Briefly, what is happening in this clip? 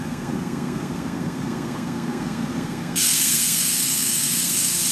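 Ridable live-steam miniature locomotive venting steam.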